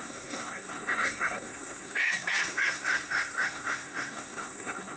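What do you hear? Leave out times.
Poultry calling.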